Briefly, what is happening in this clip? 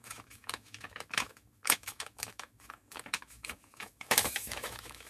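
Origami paper being folded and creased by hand: irregular crinkling and rustling with sharp little crackles, broken by a few short pauses.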